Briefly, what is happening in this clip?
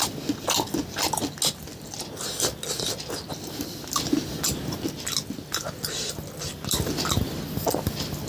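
A person eating close to the microphone: chewing and crunching food with many sharp mouth clicks and smacks.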